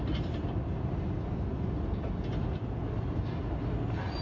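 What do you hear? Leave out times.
Heavy demolition excavators working through concrete and steel rubble.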